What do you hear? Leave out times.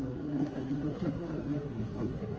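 Diesel railcar running along the line: a steady engine drone with scattered clicks.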